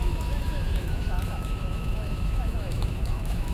Taipei Botanical Garden, Taiwan - In the Park
in the park, Sony PCM D50 + Soundman OKM II
4 June, ~17:00